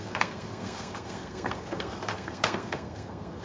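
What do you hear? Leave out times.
Tissue paper rustling and crinkling as hands rummage inside a paper gift bag, with scattered sharp crackles.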